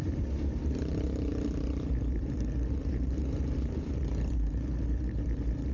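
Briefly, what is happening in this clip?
ATV engine running steadily while the machine is ridden, with a deep, continuous rumble.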